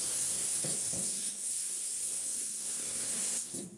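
A loud, steady, high-pitched hiss like escaping steam, which starts abruptly and cuts off just before the end.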